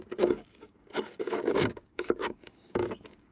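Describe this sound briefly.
Plastic dashboard trim of a Holden VS Commodore being worked loose by hand: rubbing and scraping with many sharp clicks, coming in bursts with short pauses.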